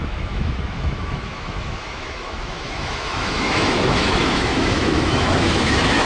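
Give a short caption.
Airbus A320's IAE V2500 turbofans heard through a landing: a faint falling whine over wind rumble on the final approach.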